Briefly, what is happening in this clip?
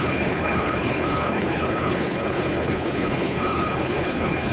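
Steady jet-engine roar of a four-engine Boeing 747-400D landing and rolling out on the runway.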